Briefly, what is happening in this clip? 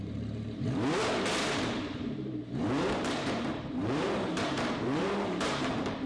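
Lamborghini Huracán LP610-4's 5.2-litre V10 running through a Fi valvetronic cat-back exhaust, stationary.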